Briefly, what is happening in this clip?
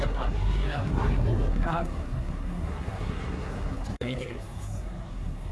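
Busy road traffic.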